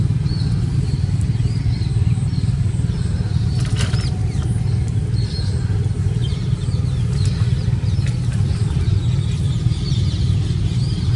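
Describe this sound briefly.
A steady low hum with scattered bird chirps over it.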